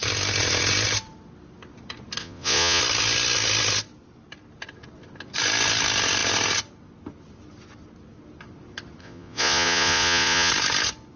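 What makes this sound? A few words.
air ratchet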